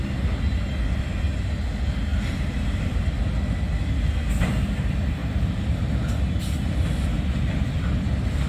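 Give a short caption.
Freight train cars rolling past on the rails: a steady low rumble with a few faint wheel clicks scattered through it.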